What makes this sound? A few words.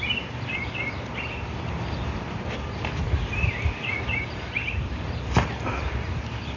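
bird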